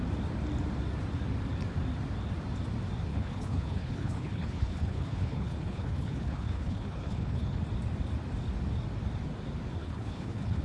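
Steady low outdoor background rumble, with a faint, evenly pulsing high whine over it and a few faint scattered ticks.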